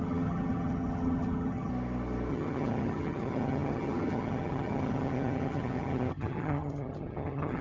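2021 Toyota GR Supra 3.0's turbocharged inline-six running through its stock exhaust, held at steady raised revs. After a break about six seconds in, it is blipped several times, each rev rising and falling quickly.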